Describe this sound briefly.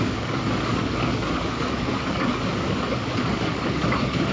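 Steady rain.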